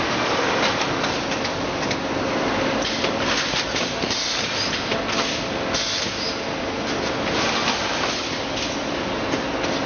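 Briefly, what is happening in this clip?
Ideal GA 400/1600 automatic cable tray welding line running: continuous mechanical clatter with frequent sharp clicks over a steady hum.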